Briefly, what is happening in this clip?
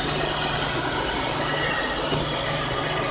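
iRobot Roomba robot vacuum running.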